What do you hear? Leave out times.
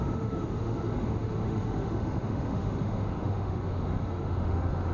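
Steady wind rush over an action camera on a moving road vehicle, with an engine note whose pitch slowly rises and falls with speed.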